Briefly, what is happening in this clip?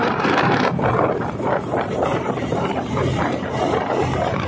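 Motorcycle riding along a highway, its engine running steadily under wind and road noise.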